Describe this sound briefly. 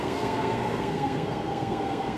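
Keisei electric commuter train pulling into a station platform: a loud rumble and hiss of wheels on rails, with a motor whine that falls steadily in pitch as the train slows.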